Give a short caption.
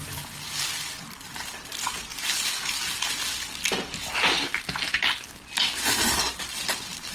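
Close-up eating sounds of someone biting, chewing and sucking on braised pig's trotters: irregular wet smacking and slurping.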